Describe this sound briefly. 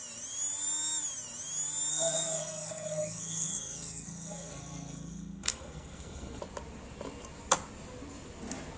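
Philips HR1731 blender's electric motor whining in short bursts, its pitch swooping up and down several times.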